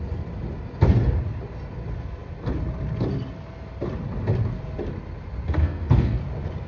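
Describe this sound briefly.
Mack LR garbage truck's diesel engine revving under load as its Curotto-Can automated arm lifts and dumps a cart, with a hydraulic whine coming and going. A series of loud bangs as the cart is shaken and knocked against the can.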